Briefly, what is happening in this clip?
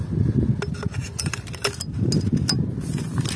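Metal tent-pole sections clinking and tapping together as they are slotted into one another: a string of about ten sharp, light clinks, some with a brief ring, over a low rustling.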